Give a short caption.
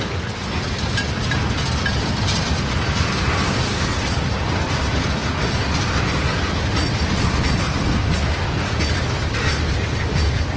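Freight cars of a mixed freight train (covered hoppers, tank cars and boxcars) rolling past: a steady rumble of steel wheels on the rails.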